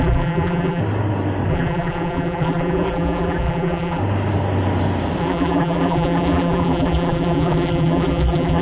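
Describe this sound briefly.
An unseen heavy vehicle's engine running steadily with a low hum.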